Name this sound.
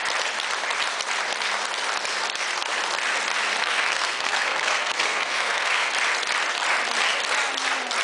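applause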